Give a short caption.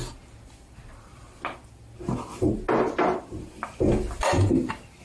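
A spoon scraping and knocking against a frying pan and a small ceramic bowl as cooked rice is scooped and pressed into the bowl.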